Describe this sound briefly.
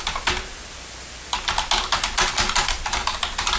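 Typing on a computer keyboard in bursts of quick keystrokes, with short pauses between the bursts.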